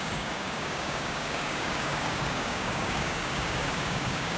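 Steady rushing hiss of a fast alpine river running over whitewater rapids, growing slightly louder toward the end.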